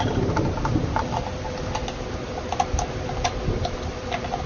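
Small hand tools clicking and tapping against the parts of a toy pistol as it is reassembled: light, irregular ticks a few times a second, over a faint steady hum.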